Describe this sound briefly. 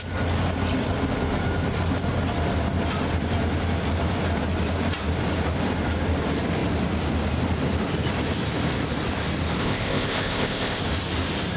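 A bell dings in a steady repeating rhythm, typical of a road-crossing bell, while a Canadian Pacific freight train's diesel locomotives approach with a growing rumble.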